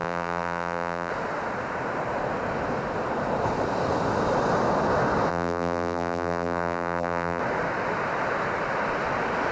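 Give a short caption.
Atlantic surf breaking on a sandy beach.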